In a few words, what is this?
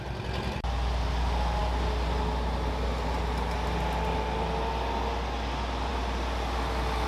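tractor engine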